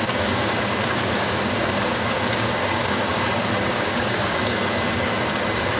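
Thick pork chops frying in a skillet of oil, a steady sizzle.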